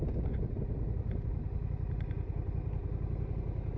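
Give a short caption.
Motorcycle engine running while the bike is ridden along at road speed. Its pitch rises and falls a little past the two-thirds mark, and a few brief clicks sound just before that.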